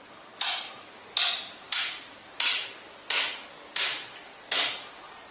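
Blocks of small neodymium magnetic balls snapping together one after another: seven sharp clacks about two-thirds of a second apart, each trailing off briefly.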